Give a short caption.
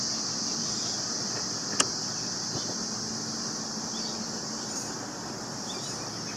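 Outdoor ambience: a steady high-pitched hiss over a low rumble.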